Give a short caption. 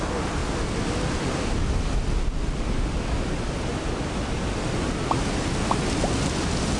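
Strong storm wind buffeting the microphone: a steady rushing noise with a heavy low rumble.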